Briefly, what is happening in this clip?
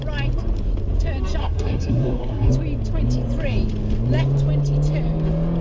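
Car engine heard from inside the cabin, revving up and dropping back again and again as the car accelerates and slows between cones on a tight autotest course.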